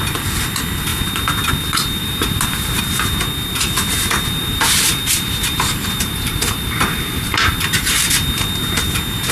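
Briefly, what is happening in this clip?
Paper and card handling on a table: autograph cards and paper envelopes rustling and tapping as they are slid together.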